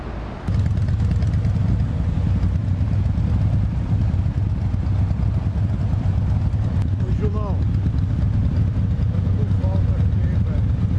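Harley-Davidson Heritage motorcycle riding at highway speed, its engine heard under a steady low rumble of wind on the microphone. The rumble starts abruptly about half a second in and stops shortly before the end.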